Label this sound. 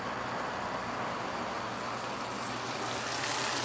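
frying pan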